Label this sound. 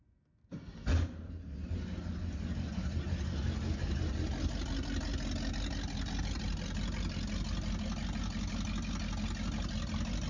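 boat engine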